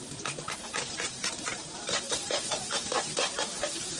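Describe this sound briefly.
Metal ladle scraping and clinking against a stainless steel wok as garlic and onions are stir-fried.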